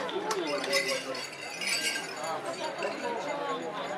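A group of Turkana cultural performers chanting and calling out in overlapping voices, with a quick run of repeated syllables a little past halfway. Light clinking and clicks sound along with them, most of all near the start.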